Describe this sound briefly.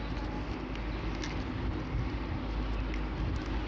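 Yellow paper being folded and creased by hand, with a few faint crinkles and clicks, over a steady low rumble.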